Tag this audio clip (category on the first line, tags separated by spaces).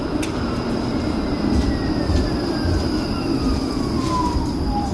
Sound effects > Vehicles
stop tram